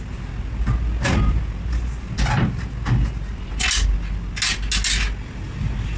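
Knocks and bumps of a cabinet being assembled as its frame and panels are handled and fitted: about seven sharp knocks, irregularly spaced, the loudest about half a second in and about three and a half seconds in.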